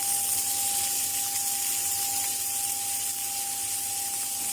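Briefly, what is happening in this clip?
Marinated chicken leg quarters sizzling in a frying pan as the marinade's liquid cooks off, a steady hiss.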